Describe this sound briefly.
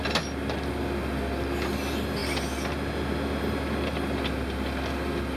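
Case 580L Turbo backhoe's turbocharged four-cylinder diesel running steadily under hydraulic load as the backhoe arm and bucket work dirt. A few short knocks from the bucket and linkage.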